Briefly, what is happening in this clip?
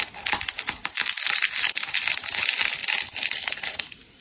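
A needle scratching and snapping through tightly wound layers of thread on a ball.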